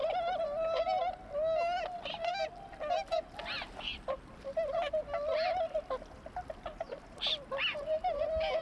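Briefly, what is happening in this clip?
A flock of Bewick's swans calling, many honking calls overlapping.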